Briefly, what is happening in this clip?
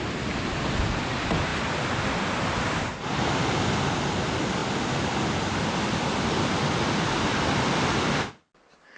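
Steady wind rushing over the microphone, with small waves lapping against a kayak hull.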